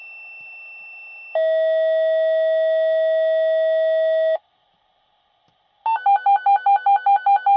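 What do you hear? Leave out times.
Fire dispatch radio tone-out.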